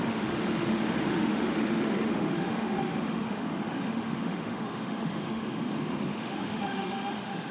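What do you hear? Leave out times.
R160 subway train arriving at a station platform: its running rumble fades as it slows.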